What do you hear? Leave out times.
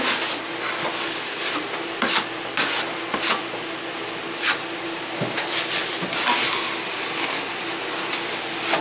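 Steel drywall knife scraping across wet joint compound on a ceiling in many short, irregular strokes with occasional sharp ticks, slicking out lines and dips in a thick bed coat. A steady low hum runs underneath.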